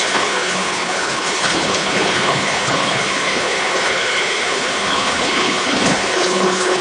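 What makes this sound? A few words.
vacuum cleaner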